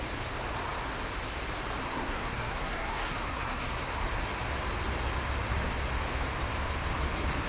鹿鳴橋, Beinan Township - Embankment side
Stream, Traffic Sound